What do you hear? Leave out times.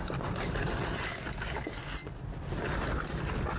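Die grinder kit being unpacked: a cardboard box flap opened and plastic-bagged parts pulled out and handled, with crinkling, rustling and small clicks.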